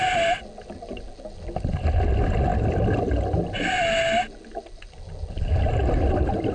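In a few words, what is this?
scuba regulator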